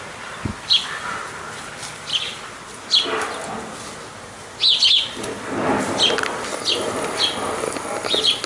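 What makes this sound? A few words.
bird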